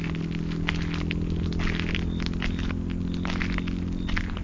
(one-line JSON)
{"title": "path of seasons, round path, piramida - crickets, nightbird, walk", "date": "2013-08-08 23:35:00", "latitude": "46.57", "longitude": "15.65", "timezone": "Europe/Ljubljana"}